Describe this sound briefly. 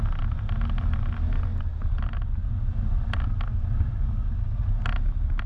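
ATV engine running steadily as it rides a rough dirt trail, with spells of rattling and clatter from the machine and the ground.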